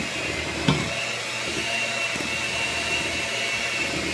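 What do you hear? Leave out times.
Electric hand mixer beating chocolate cupcake batter in a glass mixing bowl.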